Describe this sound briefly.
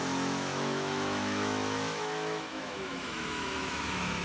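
Dodge Charger's 6.4-litre 392 HEMI V8, with aftermarket intake and exhaust, making a full-throttle pull on a chassis dyno.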